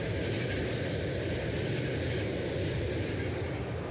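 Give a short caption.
Freight train's container flat wagons rolling past at speed: a steady, loud rush of steel wheels on the rails.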